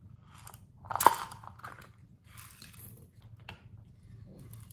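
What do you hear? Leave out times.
Small plastic containers and lids clicking and knocking as they are handled and opened, in irregular taps with a few sharper knocks and short rattles of loose glitter and sequins.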